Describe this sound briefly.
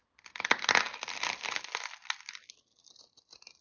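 Soft, crumbly clay squeezed and pulled apart by hand, its dried glossy outer skin cracking and the clay tearing in dense, irregular crackles.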